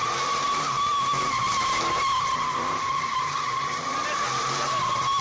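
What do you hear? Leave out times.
Car doing a burnout: its spinning tires screech in one unbroken, steady high squeal while the engine runs at high revs, rising and falling under the throttle.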